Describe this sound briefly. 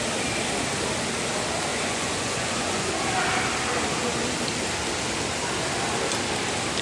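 Steady shopping-mall background noise: a constant wash of hiss with faint, indistinct voices.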